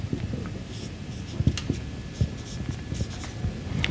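A marker writing on a whiteboard: faint scratching strokes with a few short taps as letters are formed.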